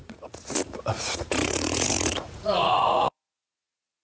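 A man's breathy vocal sounds: a long breath or sigh and a short mumble. The sound then cuts off suddenly into dead silence about three seconds in.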